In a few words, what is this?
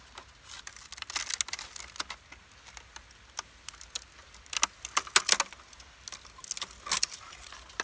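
metal clinking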